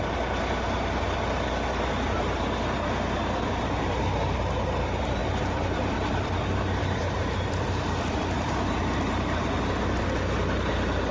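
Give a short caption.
Dump truck's diesel engine running steadily while the body is tipped to dump its load.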